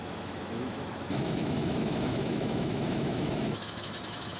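Hot air balloon's propane burner firing once, a loud rushing blast that starts suddenly about a second in and cuts off sharply after about two and a half seconds.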